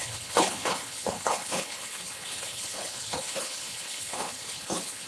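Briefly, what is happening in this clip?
Sliced onions and green chillies sizzling in oil in an aluminium kadai.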